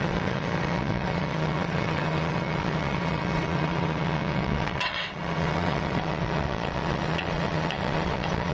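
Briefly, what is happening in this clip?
Drilling-rig floor machinery running steadily during casing running: a loud, constant engine and hydraulic hum with a steady low tone, and a few faint knocks of steel.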